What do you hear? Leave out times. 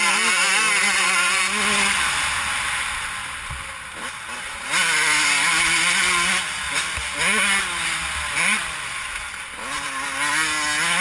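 Dirt bike engine racing around a motocross track, heard close from a camera on the bike: repeated runs of hard revving with the pitch rising through the gears, broken by several quieter lulls where the throttle is shut off.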